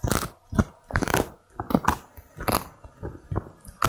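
A small white dog chewing a hard, dry dog treat close to the microphone: sharp, irregular crunches, roughly two a second.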